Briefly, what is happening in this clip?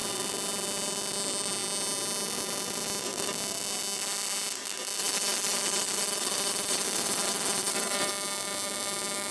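Arc welder buzzing steadily while welding the aluminum transmission snout seam.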